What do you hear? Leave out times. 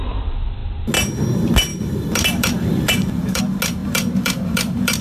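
Forging hammer striking a red-hot 1084 high-carbon steel knife blade on an anvil, working in the edge.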